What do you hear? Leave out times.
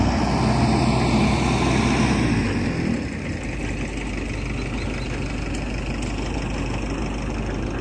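JCB JS140 tracked excavator's diesel engine running.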